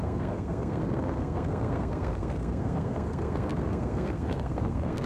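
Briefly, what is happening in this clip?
Steady low rumble of a car driving along a road, heard from inside the cabin, with wind buffeting the microphone.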